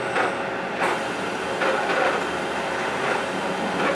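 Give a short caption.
Passenger train running on its rails.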